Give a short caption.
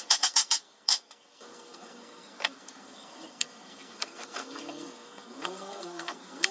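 Three short clusters of sharp metal-on-wood clatter over a steady background hum, as metal corner clamps are taken off a plywood cabinet frame and set down on its bottom panel.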